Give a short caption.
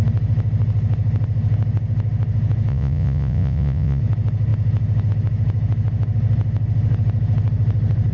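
Engine of an Independent Shipwrights IS25 pocket trawler running steadily under way at low speed: a loud, even, low hum that does not change.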